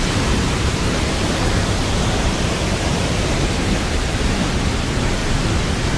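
Steady rushing of a waterfall pouring into a rock pool.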